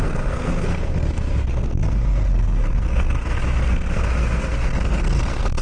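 Steady low rumble of a vehicle's engine and tyres at highway speed, heard from inside the cab.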